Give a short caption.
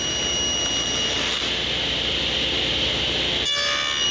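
Table saw running, its blade plowing out the waste between bandsaw cuts in a solid cherry board for dovetail pins: a steady high whine over a hiss that shifts a few times as the board moves over the blade.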